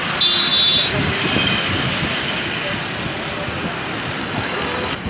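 Highway traffic rushing past, with a vehicle horn honking about half a second in and a fainter horn soon after.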